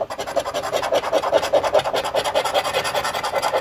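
A metal coin scratching the coating off a Cloud 9 scratch-off lottery ticket, in quick, steady, repeated back-and-forth strokes that start just after a brief pause.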